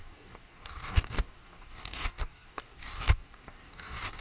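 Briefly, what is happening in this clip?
Hook knife carving out the hollow of a wooden bowl.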